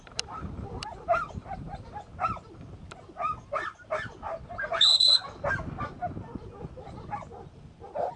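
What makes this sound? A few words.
dog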